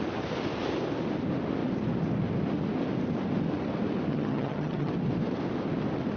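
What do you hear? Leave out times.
Heavy wind buffeting the camera microphone: a steady, loud, low rumble of wind noise.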